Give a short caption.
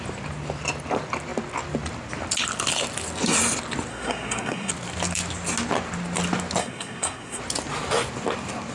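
Close-up eating sounds of Jollibee Chickenjoy fried chicken: biting into the crispy skin and chewing, with irregular crunches and wet mouth clicks.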